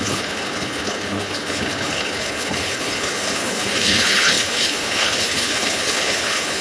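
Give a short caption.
Food frying in a kadai.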